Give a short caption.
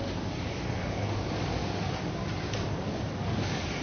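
Three-needle feed-off-the-arm industrial sewing machine stitching heavy denim, running in several short bursts, over a steady haze of factory noise.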